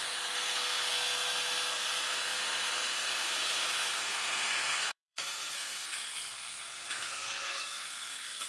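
Electric angle grinder with an abrasive disc grinding a steel blade forged from a leaf spring, a steady grinding with a faint held motor tone. It cuts out briefly about five seconds in, then continues less evenly as the disc works the flat of the blade.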